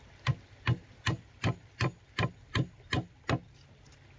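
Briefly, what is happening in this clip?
Hammering.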